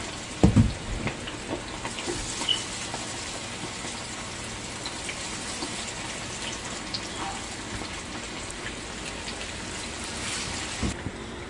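Chicken deep-frying in a pan of hot oil, sizzling steadily with small crackles and pops. A couple of loud thumps come about half a second in, and the sizzle drops away sharply near the end.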